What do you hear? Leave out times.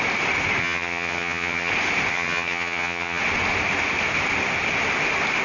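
Steady rain falling onto the water of a puddle, a dense, even hiss of drops striking the surface.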